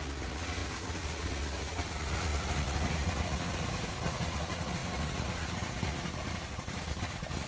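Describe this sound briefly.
ANYSORT VM optical colour sorter running while sorting mung beans: a loud, steady machine noise over a low hum.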